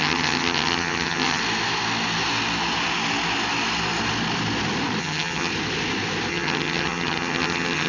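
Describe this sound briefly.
Turboprop engines running steadily.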